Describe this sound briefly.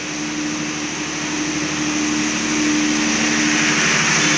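Passenger train coaches rolling past at low speed as the train leaves the station.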